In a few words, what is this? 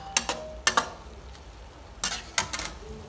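wok stirring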